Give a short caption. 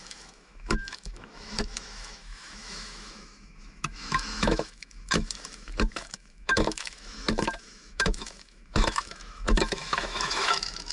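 Repeated sharp knocks and clinks at an uneven pace.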